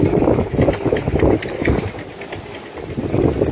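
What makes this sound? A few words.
boat engine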